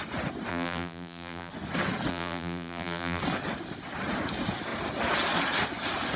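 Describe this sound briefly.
Snowy outdoor soundscape.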